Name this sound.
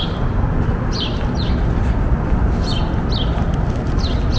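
street traffic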